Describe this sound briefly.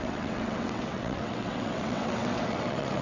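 Heavy diesel trucks hauling long multi-trailer loads passing on a highway, one after another.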